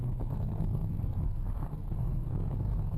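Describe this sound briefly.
Steady low drone of a car driving along at a constant speed, heard from inside the cabin: road and engine rumble with no sudden changes.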